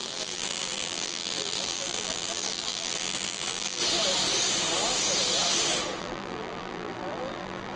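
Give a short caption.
Steam hissing loudly and steadily from the GWR Castle-class steam locomotive 5043 Earl of Mount Edgcumbe, with a slight pulse.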